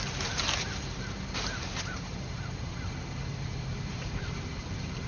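Rural outdoor background: a steady low mechanical hum under a run of short, faint bird chirps. A brief rush of hiss fills the first second, with two short noisy bursts just after.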